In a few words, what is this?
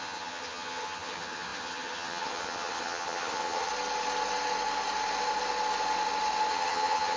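water pump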